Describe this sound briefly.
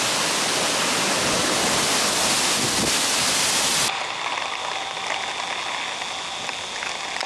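Typhoon wind and heavy rain: a loud, steady rush of gusts buffeting the microphone over the downpour.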